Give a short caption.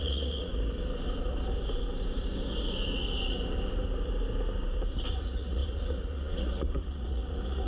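Go-kart driven at speed around an indoor track, heard from an onboard camera: a loud, steady rumble of the kart running, with a handful of sharp knocks along the way.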